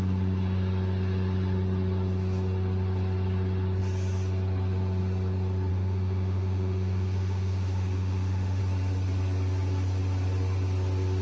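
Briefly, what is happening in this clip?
Seaplane propeller engines droning steadily in the passenger cabin while the aircraft climbs away after takeoff: a deep, even hum with higher steady tones above it.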